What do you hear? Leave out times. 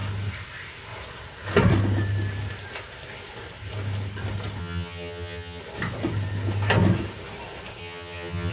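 Food sizzling and crackling in a frying pan on a gas stove, with a few sharp clinks of a utensil against the pan as it is stirred.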